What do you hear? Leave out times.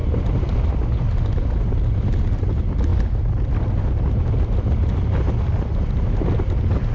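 Wind rushing over a GoPro's microphone on a fast road-bike descent: a loud, steady, low roar.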